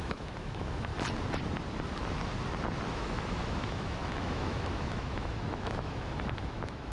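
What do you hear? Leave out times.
Wind buffeting the microphone of a skier moving fast downhill, a steady loud rumble over the hiss and scrape of skis on snow, with scattered brief clicks.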